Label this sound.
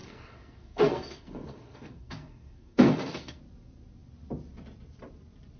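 hatch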